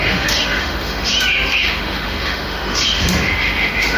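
Caged birds giving short, repeated chirps, with one louder thump about three seconds in.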